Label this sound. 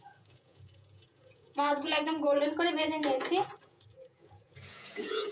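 frying pan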